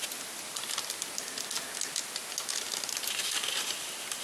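Irregular light clicks and taps of plastic Lego bricks and hinge joints as the small figure is handled and its arms are moved into place.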